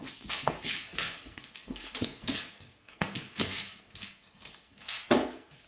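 A dog panting quickly, about three short hissing breaths a second. There is a louder thump about five seconds in.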